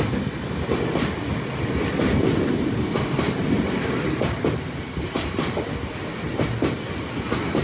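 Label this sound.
freight train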